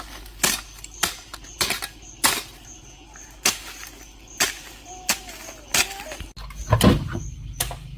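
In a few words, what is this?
chopping tool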